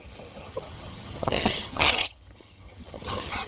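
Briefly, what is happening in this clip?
Shar-pei dog playing and digging in snow, with short breathy noises and quick scraping strokes.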